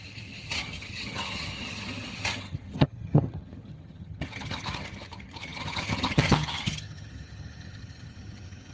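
Small electric motors of battery-powered plastic toy trains whirring on plastic track, with a few sharp plastic clacks as the trains knock and tumble, in two short runs.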